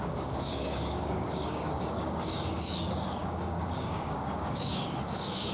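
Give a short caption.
Low, steady rumble of a distant steam locomotive working toward the lineside, with small birds singing short, high, falling notes over it again and again.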